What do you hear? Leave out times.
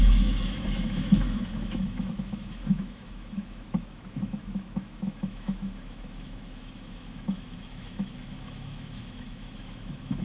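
Off-road 4x4 crawling along a rutted, muddy forest track.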